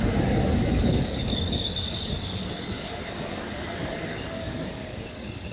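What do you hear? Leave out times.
Korail 341000-series electric commuter train pulling into a station.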